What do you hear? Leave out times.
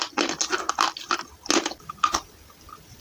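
Close-miked crunching and chewing of slate pieces (slate pencil and slate chunks), a dense run of crisp cracks and crumbles.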